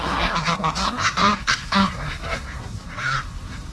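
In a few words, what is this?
geese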